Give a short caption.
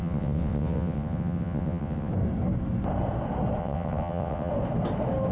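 Cabin noise inside an E657-series limited express train under way.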